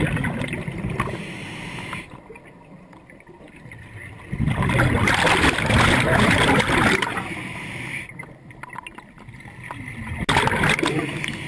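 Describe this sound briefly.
Scuba diver breathing underwater through a regulator.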